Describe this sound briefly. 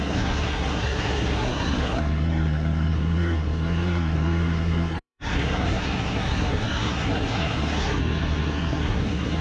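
Motorcycle engine running steadily while riding, over a constant rush of wind and road noise. The sound shifts abruptly a few times where the footage is cut.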